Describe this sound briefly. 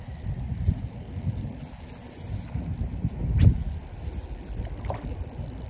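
Wind buffeting the microphone as an uneven low rumble.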